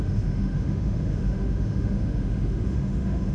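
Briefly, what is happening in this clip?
Cabin noise of a Boeing 737-700 on approach, heard from a window seat beside the wing: its CFM56-7B turbofan engines and the airflow make a loud, steady rumble. A faint high whine steps up in pitch a couple of times.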